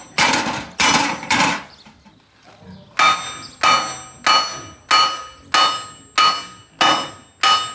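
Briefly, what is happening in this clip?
Hand hammer striking a copper sheet as it is shaped by hand.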